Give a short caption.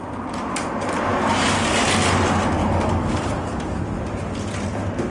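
Willow rods rustling and clicking against each other as they are woven into a basket.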